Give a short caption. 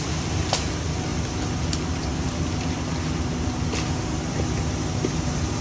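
Crane's engine running steadily as the boom lifts a rigged limb away, a low drone with a held hum, broken by a few faint knocks.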